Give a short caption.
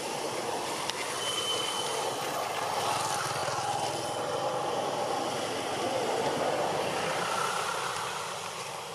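Steady outdoor background noise, an even hiss without any clear animal calls.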